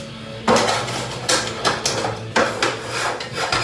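Plastic pregnancy-test cassettes being handled and set down on a countertop: several sharp clicks and scrapes at irregular intervals.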